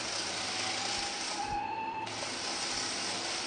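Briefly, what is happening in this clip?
Toy RC stunt car's small electric gear motors whirring and rattling as it spins and drifts.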